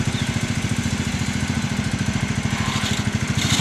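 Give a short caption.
A ride-on 7.5-inch-gauge diesel-switcher model locomotive running along its track, its motor giving a steady low hum.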